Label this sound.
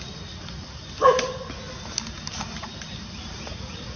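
animal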